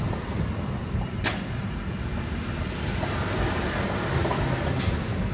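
Road noise inside a moving car's cabin: a steady low rumble of tyres and engine on city pavement. A sharp click comes about one and a half seconds in, and a few light, evenly spaced ticks come near the end.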